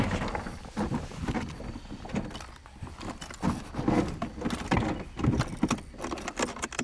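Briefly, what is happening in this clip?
Fishing tackle being handled in a small boat.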